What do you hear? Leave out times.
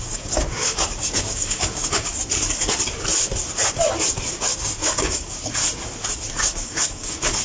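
Hands kneading bread dough in a glazed earthenware bowl: a faint, quick, irregular run of soft rubs and light knocks as the dough is pushed and folded against the clay.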